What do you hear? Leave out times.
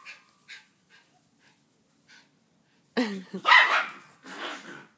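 Dogs barking while a pit bull and a Jack Russell terrier tussle.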